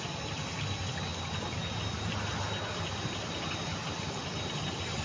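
Steady low rumble of motor traffic, with a constant hiss over it.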